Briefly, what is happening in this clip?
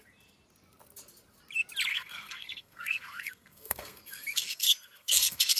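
A flock of budgerigars chirping and chattering in short, high bursts.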